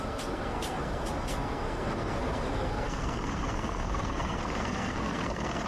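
Bell Boeing V-22 Osprey tiltrotor running, a steady rushing noise of rotors and turbine engines that grows a little louder and brighter about two and a half seconds in.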